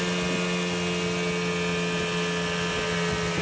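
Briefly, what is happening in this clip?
1994 Evinrude 4 hp Deluxe outboard, a two-cylinder two-stroke, running steadily at speed under way.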